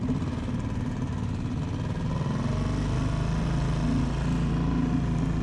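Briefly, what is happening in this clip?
Small outboard motor on an inflatable dinghy, running as the boat pulls away.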